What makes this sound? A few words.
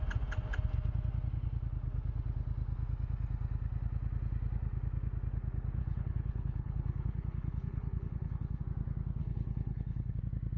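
motorcycle engine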